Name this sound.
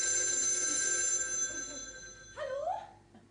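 telephone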